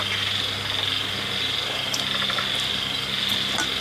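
Steady, high-pitched chirring of an insect chorus, with a couple of light clicks of chopsticks against bowls near the end.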